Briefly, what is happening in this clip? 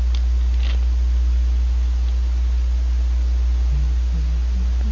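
A steady low hum runs under everything.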